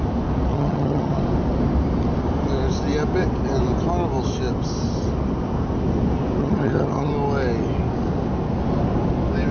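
Steady road and engine noise heard from inside a taxi cabin at highway speed. Indistinct voices come in about three seconds in and again around seven seconds.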